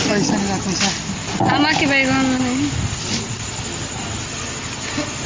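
Mixed voices, with a rising then held chanted or sung note about one and a half seconds in and a few sharp clicks, quieter in the second half.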